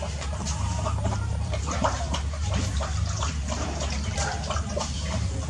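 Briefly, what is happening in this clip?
Dogs eating from bowls: a rapid run of wet chewing and slurping clicks.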